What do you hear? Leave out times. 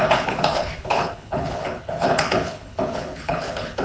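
3D-printed plastic feet being screwed by hand onto threaded bolts in a dart machine's wooden side panel: a run of rapid scraping, clicking thread noise.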